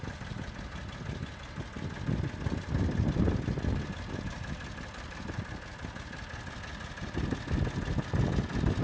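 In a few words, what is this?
tractor engine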